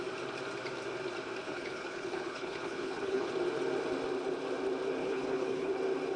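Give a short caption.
Milling machine spindle running steadily while it drives a tap held in a drill chuck down into a hole, cutting a thread in the steel part.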